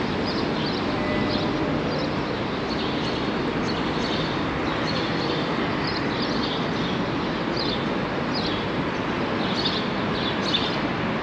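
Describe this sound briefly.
Outdoor city ambience while walking: a steady low hum of traffic with many short bird chirps scattered throughout.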